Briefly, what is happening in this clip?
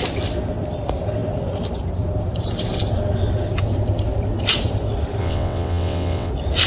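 Reed stems and brush snapping as they are broken and pulled out by hand at a pond's edge.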